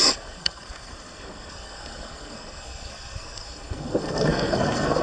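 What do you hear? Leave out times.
Scuba diver breathing through a regulator underwater.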